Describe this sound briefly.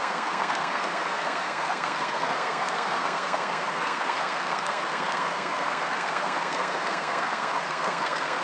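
A shallow rocky stream running steadily over stones and a small cascade: an even, unbroken water noise.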